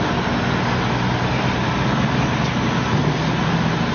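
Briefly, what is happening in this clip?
Diesel engine of a John Deere rubber-tracked dozer running steadily under load as it pushes sand with its blade.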